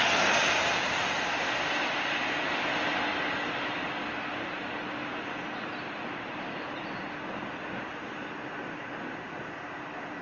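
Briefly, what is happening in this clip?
Avanti West Coast Class 390 Pendolino electric train running through at speed.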